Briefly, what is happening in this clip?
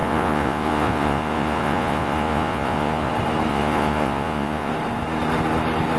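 A car driving on a highway, heard from inside the cabin: a steady engine hum under tyre and road noise.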